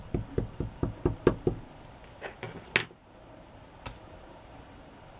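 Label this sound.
ink pad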